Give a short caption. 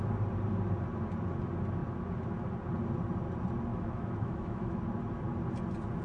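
Car interior noise while driving: a steady engine and road rumble heard from inside the cabin.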